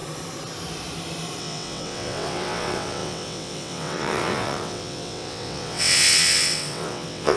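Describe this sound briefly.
CNC router's linear automatic tool changer swapping bits. The gantry motors hum and whir as the spindle travels to the tool rack.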